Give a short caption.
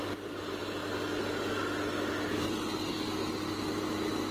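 Cafemasy electric hot-air coffee roaster running steadily with a constant hum, its fan blowing and green coffee beans rattling as they tumble in the glass roasting chamber.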